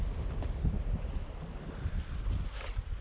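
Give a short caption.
Wind buffeting the microphone in a steady low rumble, with choppy water lapping against a small boat's hull.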